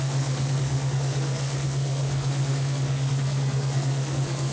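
Motorboat engine running steadily at speed, a constant low drone, under a loud rush of wind and water.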